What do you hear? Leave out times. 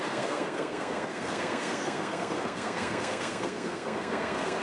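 Freight train's covered hopper and gondola cars rolling past at close range, steel wheels clicking over the rail joints in a repeating rhythm.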